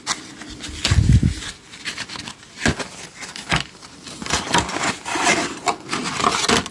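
Folded card envelope being opened by hand: paper flaps rustling and crinkling as they are unfolded, with a few sharp paper clicks as the folds spring open.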